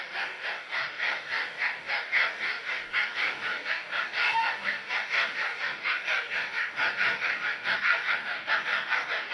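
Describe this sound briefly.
Model steam locomotive's sound decoder through its small onboard speaker: a short hiss of steam.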